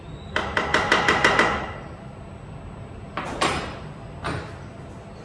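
A quick run of about seven sharp knocks, then two knocks together and a single one a little later, as wooden boards are tapped and clamped down onto a CNC router bed.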